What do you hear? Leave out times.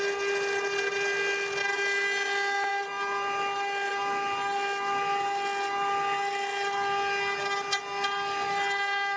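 JCUT 6090 desktop CNC router's electric spindle whining at one steady high pitch while its small bit carves a relief pattern into a wood board, with the hiss of the cutting under the whine.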